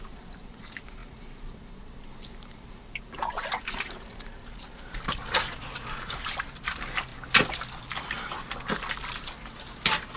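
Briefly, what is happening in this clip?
Water trickling and dripping in a wet privy dig pit.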